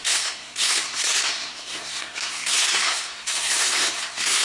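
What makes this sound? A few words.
knife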